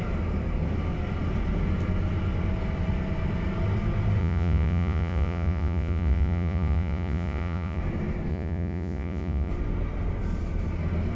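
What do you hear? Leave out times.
Scania K230UB single-deck bus driving, heard from inside the passenger cabin: steady engine drone and road noise.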